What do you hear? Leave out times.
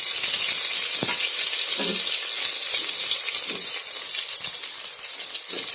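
Garlic cloves frying in hot oil with mustard and cumin seeds for a tempering.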